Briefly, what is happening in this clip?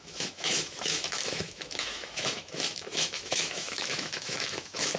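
Brown wrapping paper and packing tape on a parcel crinkling and tearing as it is cut open with a small knife and pulled off by hand, in irregular rustles and rips.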